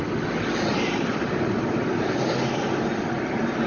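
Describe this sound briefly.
Car driving along a road: a steady low rumble of engine and tyres, with three brief hissing swells.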